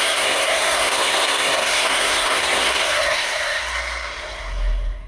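Electric drill spinning a car speed sensor's shaft, running steadily with a whine, then slowing down and stopping about four and a half seconds in.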